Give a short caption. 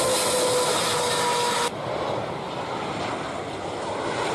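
Jet airliners passing low overhead on landing approach: loud engine roar.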